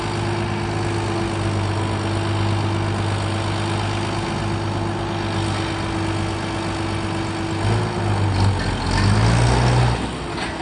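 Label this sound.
tractor engine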